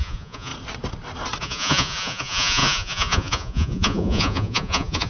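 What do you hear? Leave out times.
Fire crackling inside an Expert Grill 15-inch portable pizza oven.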